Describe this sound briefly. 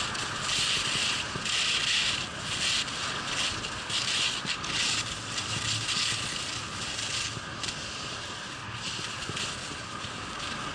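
Skis scraping and hissing over firm, tracked-up piste snow.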